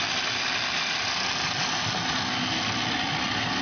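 Johnson 85 hp V4 two-stroke outboard motor idling steadily, just started from cold with the choke being eased off.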